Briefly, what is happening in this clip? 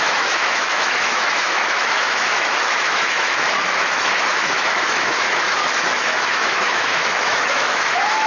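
Audience applauding: dense, steady clapping that breaks out at once and holds at an even level.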